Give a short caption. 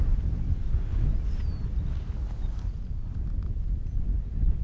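Wind buffeting the microphone, a gusting low rumble.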